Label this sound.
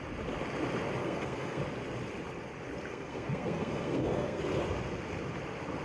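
ocean waves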